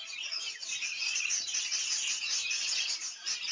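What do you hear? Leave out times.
Budgerigars chattering and warbling without a break, a dense high-pitched twittering.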